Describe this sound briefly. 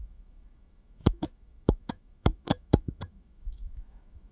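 Close-miked handling of a Zoom handheld recorder: fingers and nails tapping and scratching on its body make sharp, irregular clicks and scrapes in quick clusters with short pauses between.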